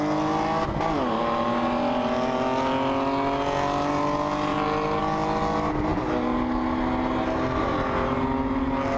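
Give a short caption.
BMW E36 M3 straight-six engine under full throttle, heard inside the cabin through its aftermarket intake and X-pipe exhaust.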